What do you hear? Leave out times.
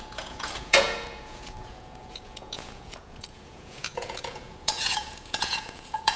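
Metal tongs clinking and scraping against a stainless steel pan as sliced garlic is turned in hot oil.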